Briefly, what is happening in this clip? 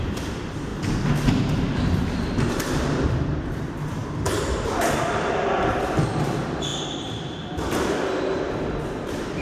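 Squash rally: repeated sharp smacks of the ball off the racket strings and the court walls, with footsteps and short shoe squeaks on the wooden court floor.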